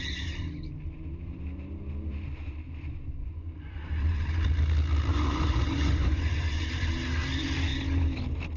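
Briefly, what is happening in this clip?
BMW 130i's 3.0-litre straight-six revving hard and falling back in repeated surges as the car is drifted through the bends, with tyre squeal through the slides. Heard from a camera mounted on the outside of the car.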